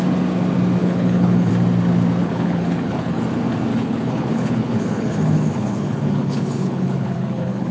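Car driving along at road speed, heard from inside the cabin: a steady low engine hum over tyre and road noise, its pitch shifting slightly about halfway through.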